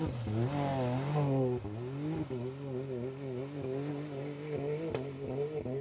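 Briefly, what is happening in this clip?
Can-Am Maverick X3 side-by-side's turbocharged three-cylinder engine revving up and down again and again while it drifts on loose, muddy gravel.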